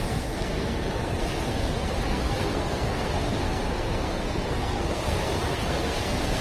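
Steady wash of ocean surf breaking on a sandy beach, with wind noise on the microphone.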